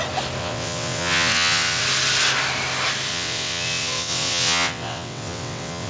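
The sanding robot's pneumatic sander stops right at the start. Then compressed air hisses in two bursts of about a second and a half each, over a steady low machinery hum.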